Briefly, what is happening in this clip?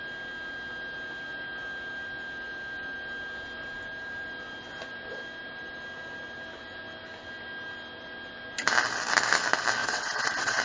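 MIG welder tack-welding steel chain links.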